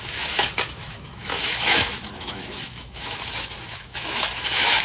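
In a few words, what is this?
cellophane wrap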